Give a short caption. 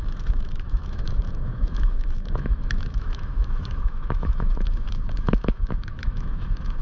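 Mountain bike riding fast over a wet, muddy dirt trail: a steady rush of tyre and wind noise with a low rumble, broken by frequent sharp clicks and knocks as the bike rattles over bumps.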